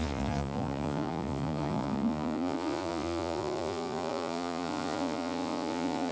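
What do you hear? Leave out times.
Modified gas pulling truck's engine revving hard under load as it pulls a sled.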